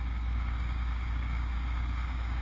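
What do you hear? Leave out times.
Yak-52's nine-cylinder radial engine and propeller running in flight, heard from inside the cockpit: a steady, loud, low drone that holds level throughout.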